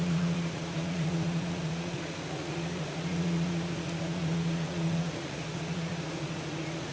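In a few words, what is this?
fan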